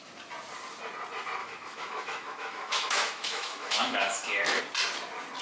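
A Rottweiler panting close by, then from about halfway through several sharp clicks and knocks as a framed board and a sheet of paper are handled on the floor.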